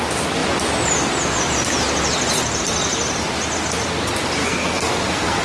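Steady outdoor background noise. A bird sings a high, rapid trill that slowly falls in pitch, starting about half a second in and lasting about two seconds, followed by a short chirp later on.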